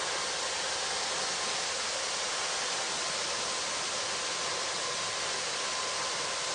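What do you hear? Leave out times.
Steady, high-pitched hiss from an industrial plant venting vapour, with a faint steady whine underneath it.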